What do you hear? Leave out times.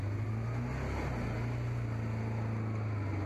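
Can-Am Commander side-by-side's V-twin engine running at low trail speed, its pitch rising and falling with the throttle. A thin higher whine rides over it, coming and going.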